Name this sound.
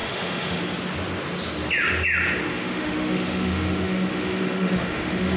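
bird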